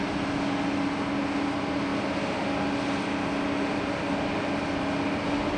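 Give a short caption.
Kobelco crawler excavators' diesel engines running steadily while digging and moving dirt.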